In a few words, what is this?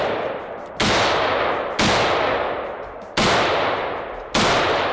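rifle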